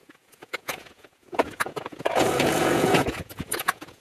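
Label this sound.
sewing machine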